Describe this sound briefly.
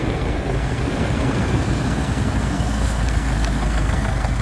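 Road traffic with engines running.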